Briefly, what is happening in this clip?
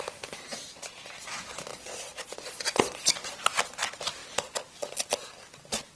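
Cardboard box and plastic packaging being handled by hand: irregular crinkling, rustling and small clicks and scrapes as the box is opened and its contents unpacked.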